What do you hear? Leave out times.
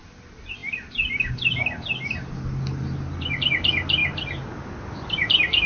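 Northern mockingbird singing.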